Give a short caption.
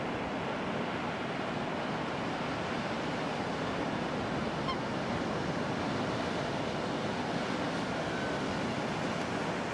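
Surf breaking and washing up a sand beach, a steady rushing noise.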